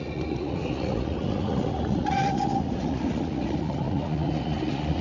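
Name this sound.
tram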